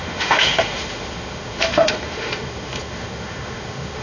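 A clip-removal tool levering under a self-tapping screw driven into the plastic Haldex oil-filter cover, giving a few light clicks and taps of metal on metal and plastic, mostly in the first half.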